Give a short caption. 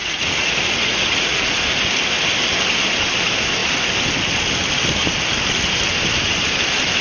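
Heavy thunderstorm rain pouring steadily.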